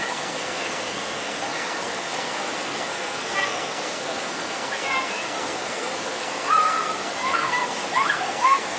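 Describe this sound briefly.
Steady rush of water from a brook's small cascade pouring into a pool.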